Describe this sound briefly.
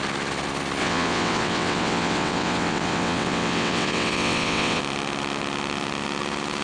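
Stearman biplane's radial engine running steadily in flight, with wind rushing over the wing-mounted microphone.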